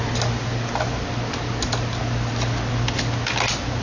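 Irregular clicks of a computer keyboard and mouse, about a dozen in all, bunched closer together near the end, over a steady low hum.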